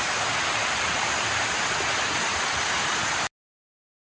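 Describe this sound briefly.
Steady rush of a waterfall, water pouring and splashing down a tall rock face.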